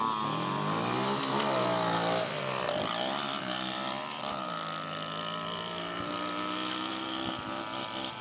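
A Yamaha PW50 two-stroke mini dirt bike and a Yamaha Raptor 80 quad accelerating away together, their small single-cylinder engines revving up and down. The sound grows fainter as they pull into the distance.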